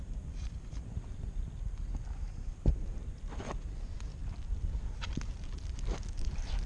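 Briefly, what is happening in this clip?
Wood campfire crackling.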